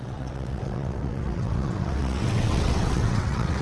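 Motorcycle engine running under way, heard from the pillion with road and wind noise; the engine note grows louder over the first three seconds.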